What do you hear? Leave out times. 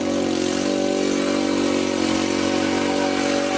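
Honda Commercial walk-behind petrol lawn mower running steadily while cutting grass.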